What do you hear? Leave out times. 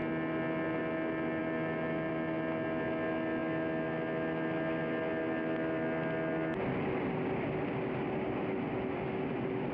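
Airbus A320 cabin noise heard from a seat just ahead of the right IAE V2500 turbofan engine: a steady jet drone carrying several held tones over rushing air.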